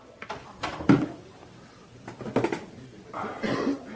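Plastic containers and a bag being handled and set down on a metal table: a few knocks and rustles, the loudest about a second in.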